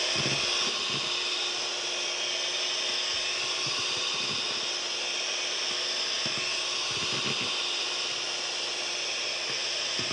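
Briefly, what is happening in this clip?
Electric hand mixer running steadily on its first (lowest) speed, a continuous motor whine as its beaters whip cream to stiff peaks in a steel bowl.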